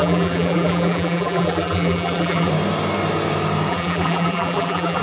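Soap extruder running steadily under load, a constant mechanical hum from its drive as it pushes soap noodles out through the die.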